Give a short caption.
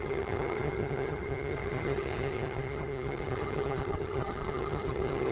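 Go-kart's electric motor whining.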